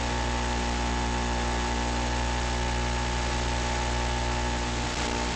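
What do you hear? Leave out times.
Brushless motor and 7x4 propeller of a Skyhunter Nano FPV plane running steadily at cruise throttle, heard on board as a constant drone.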